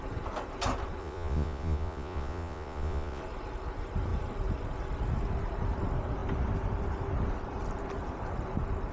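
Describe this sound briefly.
Steady vehicle rumble with a constant hum.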